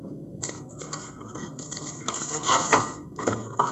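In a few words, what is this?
paper rustling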